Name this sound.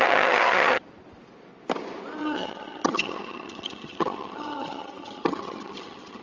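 tennis ball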